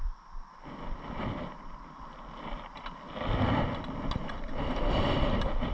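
A few soft thumps, then a rough rumbling, rustling noise close on the microphone that grows and becomes louder about three seconds in.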